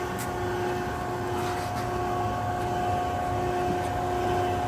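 The 100-ton hydraulic press's electric pump unit running at a steady drone with a steady whine, the press standing ready as a red-hot cylinder is set between its dies.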